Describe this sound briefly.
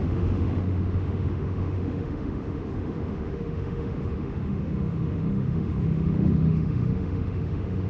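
Diesel engine of a Doosan DX225LCA crawler excavator running steadily under load as it tracks up the tilted steel deck of a self-loader truck.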